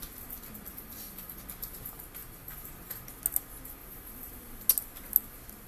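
Computer keyboard keystrokes and clicks, sparse and light, with a few sharper clicks in the second half.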